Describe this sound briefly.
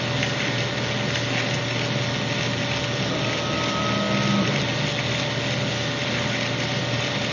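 Small DC gear motor driving the plastic gears of a 3D-printed two-speed manual transmission model, whirring steadily.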